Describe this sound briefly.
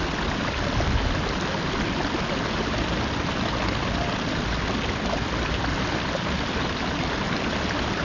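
Steady rush of flowing water.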